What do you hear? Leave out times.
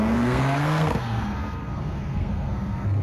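High-performance car engines accelerating hard away, one after another.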